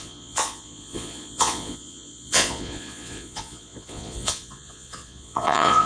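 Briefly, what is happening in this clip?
Spoon and ceramic bowls clinking and knocking as fufu is scooped into the bowls.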